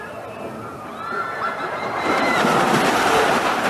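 Stealth, an Intamin hydraulic launch roller coaster, launching its train: held screams from about half a second in, then a loud rushing noise from about one and a half seconds in as the train accelerates down the launch track.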